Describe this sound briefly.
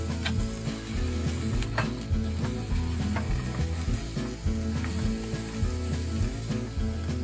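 Slices of beef sizzling as they are laid into a hot frying pan, with a few sharp clicks of chopsticks against the pan.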